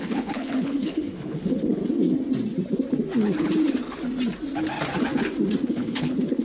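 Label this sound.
pigeon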